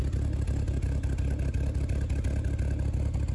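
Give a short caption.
The 2-litre straight-six of a 1967 Triumph Vitesse Mk1 idling steadily through a stainless steel exhaust. The engine is freshly rebuilt with refurbished carburettors and not yet tuned or balanced.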